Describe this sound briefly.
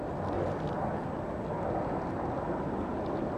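Embraer 175 regional jet on final approach and landing: a steady jet engine rumble mixed with wind on the microphone.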